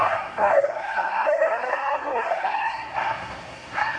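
A dog howling, a series of drawn-out calls that rise and fall in pitch, with a short sharper call near the end.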